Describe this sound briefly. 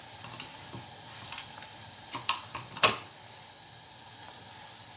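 Pot of broth with meatballs and mushrooms boiling: a steady bubbling hiss. Several sharp clicks sound over it.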